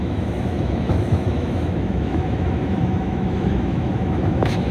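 R142 subway car running through a tunnel, heard from inside the car: a steady, loud rumble of wheels on rail, with one sharp click about four and a half seconds in.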